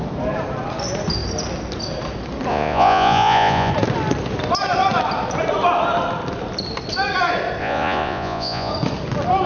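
Basketball game in a large hall: players shouting to each other, short high squeaks of shoes on the court, and a basketball bouncing, all with the hall's echo.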